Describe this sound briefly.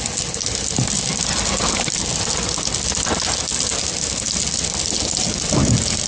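Crushed candy crackling and fizzing as liquid from a syringe soaks into it, a dense run of fine tiny crackles.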